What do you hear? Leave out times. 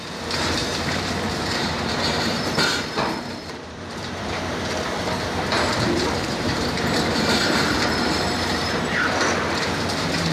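Trevi Benne FR 28P hydraulic crushing jaws on an excavator crushing reinforced concrete: continuous cracking and grinding of concrete, with short high metallic squeals of rebar and steel jaws, over the steady hum of the excavator running.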